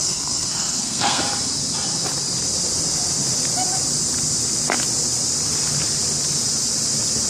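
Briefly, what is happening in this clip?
Insects droning steadily with a constant high-pitched hiss.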